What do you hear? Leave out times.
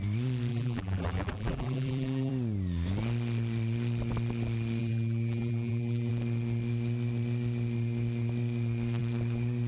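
Multirotor drone's electric motors and propellers buzzing loudly, heard from a camera mounted on the drone itself.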